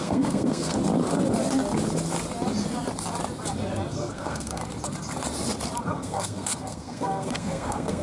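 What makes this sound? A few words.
voices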